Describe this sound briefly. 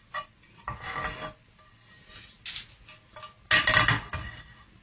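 Nonstick frying pan being handled and moved on a gas stove: a few short rubs and light knocks of the pan.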